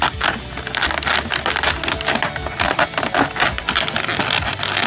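Clear plastic blister tray being handled, with irregular crinkling and sharp clicks and snaps of the thin plastic as it is pressed and pried apart.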